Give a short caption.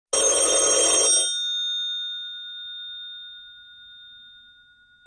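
Vintage rotary-dial telephone's bell ringing in standard cadences.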